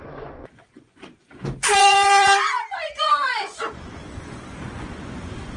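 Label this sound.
horn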